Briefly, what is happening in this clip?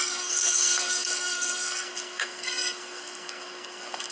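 Needle-nose pliers clicking and scraping on the plastic locking clip of a wiring-harness connector while squeezing it to release the plug. There are about six sharp, irregular clicks.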